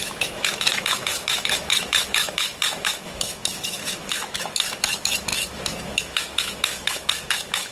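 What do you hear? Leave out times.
Metal spoon beating an egg in a plastic bowl.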